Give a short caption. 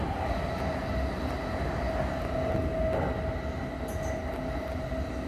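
Yokosuka Line electric commuter train running at speed, heard from inside the car: a steady whine over the rumble of the wheels on the rails. There are a few brief louder surges.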